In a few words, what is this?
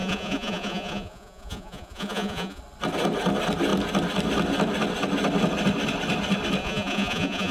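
wood lathe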